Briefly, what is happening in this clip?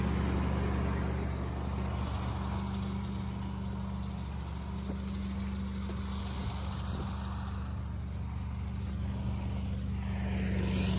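Rice combine harvester running steadily under load, its engine and threshing gear heard close up from the grain-bagging station.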